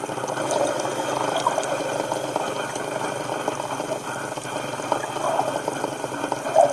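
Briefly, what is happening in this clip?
Underwater ambience picked up by a camera in its housing: a steady wash of water noise with faint scattered clicks and a few soft swells.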